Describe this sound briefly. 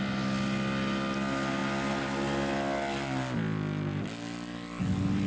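Sport UTV (side-by-side) engines running hard at high revs, mostly holding a steady pitch.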